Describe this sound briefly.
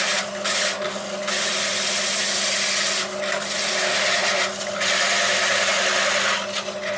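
Pedestal drill press running with an 86 mm hole saw cutting through two stacked sheets of plywood, a steady motor hum under the loud rasp of the cut.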